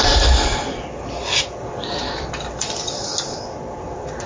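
Hard plastic action-figure and upgrade-kit parts being handled: a brief rub and thump of hands on the figure at the start, then a few faint, separate clicks of plastic pieces.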